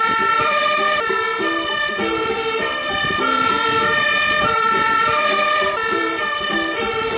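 Fire engine's multi-tone siren, its pitch stepping back and forth between notes in a repeating pattern.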